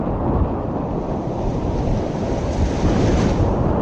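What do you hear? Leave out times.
Whitewater rapids rushing steadily, heard close up through an action camera's microphone.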